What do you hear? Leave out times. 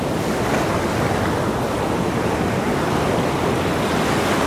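Small waves washing onto a sandy beach.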